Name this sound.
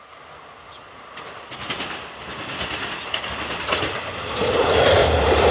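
train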